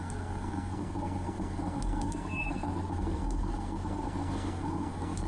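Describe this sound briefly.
Steady electrical hum and hiss of room noise, with a few faint, scattered clicks from a computer mouse and keyboard while code is being copied and pasted.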